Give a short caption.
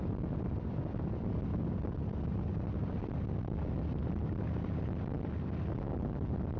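Wind buffeting a handheld phone's microphone on a moving motorcycle, a loud, steady rush, with the motorcycle's engine running at a constant road speed underneath.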